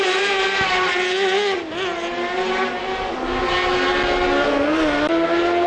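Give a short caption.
Crosscar buggies racing, their high-revving motorcycle-type engines running hard. The pitch climbs and drops with throttle and gear changes, with more than one car heard at once.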